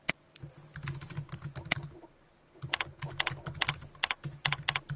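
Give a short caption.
Typing on a computer keyboard.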